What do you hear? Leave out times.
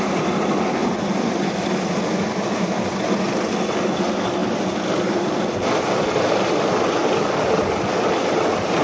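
Helicopter close overhead, a steady loud rotor and engine drone with a thin high whine above it.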